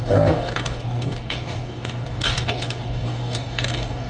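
Irregular plastic clicks and snaps as a laptop's screen bezel is pried away from the display, its clips and adhesive letting go. A short duller thump comes about half a second in.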